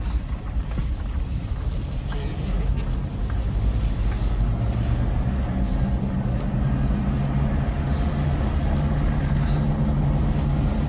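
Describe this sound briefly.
Ford Endeavour SUV driving on a mountain road: a steady low rumble of engine and tyres.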